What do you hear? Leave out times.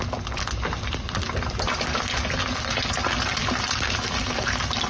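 Eggs frying in oil in a nonstick pan: a steady sizzle with sharp crackles and pops of spattering oil.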